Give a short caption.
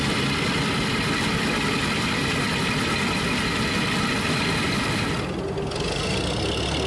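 Massey Ferguson 86 combine harvester running, its engine and threshing machinery giving a steady loud noise with high whining tones.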